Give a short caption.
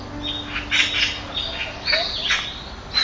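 Small songbirds chirping, many short rapid calls and trills overlapping one another.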